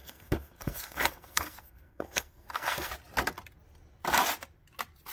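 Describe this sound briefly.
Plastic blister packaging of socket sets crinkling and clicking as it is gripped and moved around, in irregular bursts with short quiet gaps.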